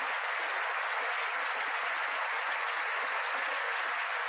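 Audience applauding: steady, dense clapping with no break.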